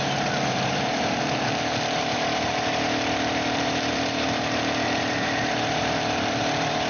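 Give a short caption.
Demolition derby pickup truck engines running hard at steady high revs.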